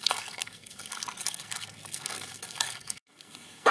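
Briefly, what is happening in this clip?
Hands swishing and rubbing chopped vegetables in a stainless-steel bowl of water, with splashing and sloshing.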